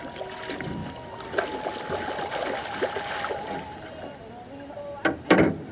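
Chinook salmon thrashing and splashing at the water's surface beside the boat as it is brought to the net. Two sharp knocks near the end, the second the loudest.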